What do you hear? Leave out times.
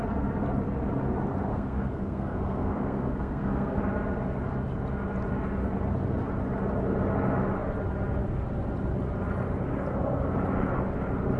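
A steady low hum over a constant rumble and hiss, unchanging throughout.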